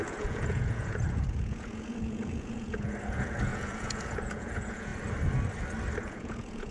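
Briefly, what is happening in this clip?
Cannondale Moterra 2 electric mountain bike ridden along a dirt trail: tyres rolling and crunching over the dirt and the drive motor running, with wind rumbling on the microphone.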